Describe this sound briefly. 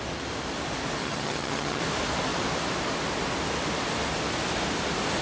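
Small ocean waves breaking and washing up a sandy beach: a steady rush of surf that swells louder a few times as waves come in.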